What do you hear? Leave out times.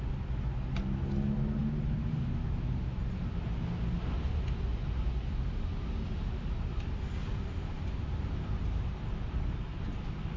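Steady low rumble of wind buffeting the microphone of a camera on a moving bicycle.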